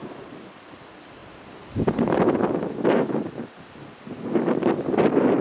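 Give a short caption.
Wind gusting across the microphone.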